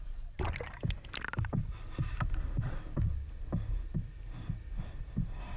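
Sea water sloshing around a GoPro in its waterproof housing as it is held at and below the surface: a low muffled rumble with sharp, irregular knocks and slaps, about two a second and loudest in the first half.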